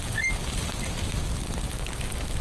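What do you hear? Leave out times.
Wood campfire of logs burning, crackling with irregular sharp pops over a low rush of flame.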